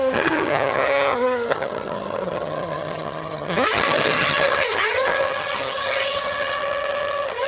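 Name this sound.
race car engine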